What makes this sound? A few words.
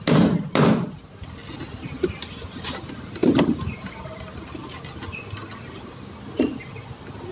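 hammer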